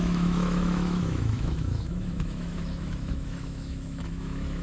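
A motor vehicle's engine running, a steady low hum that drops off about one and a half seconds in and then carries on softer, fading gradually.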